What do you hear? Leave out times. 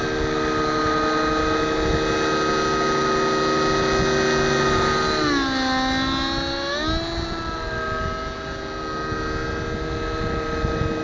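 Nitro-powered RC helicopter with an O.S. glow engine flying overhead: a steady, high-pitched whine of engine and rotors. The pitch drops briefly and recovers a few times as it manoeuvres.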